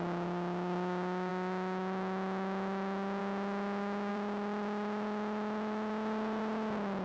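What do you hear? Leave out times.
Dodge Viper RT/10's V10 engine under full throttle, heard from the cockpit.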